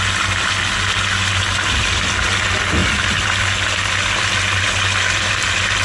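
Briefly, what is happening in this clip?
Jack crevalle fillets pan-frying in hot oil, with a steady sizzling hiss.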